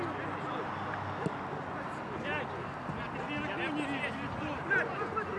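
Footballers' indistinct shouts and calls during play, with one sharp knock about one and a half seconds in.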